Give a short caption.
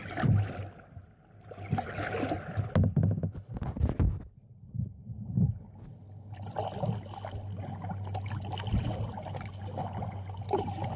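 Kayak paddling: a double-bladed paddle dipping into the water on alternate sides, with splashing and dripping from the blades.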